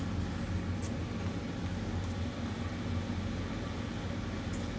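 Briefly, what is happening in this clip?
Scattered light clicks and taps as hands work at a Toyota MR2's side vent trim to pry it free, over a steady low hum.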